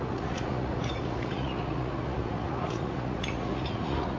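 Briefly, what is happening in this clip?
Eatery ambience at a meal: a steady low hum with scattered light clinks of spoons and chopsticks against bowls.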